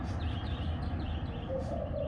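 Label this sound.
birds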